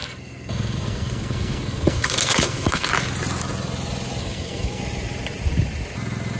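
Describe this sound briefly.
A car tyre rolling over plastic phone cases and other small objects, crushing them in several bursts of cracking and crunching, with the car's engine running low underneath.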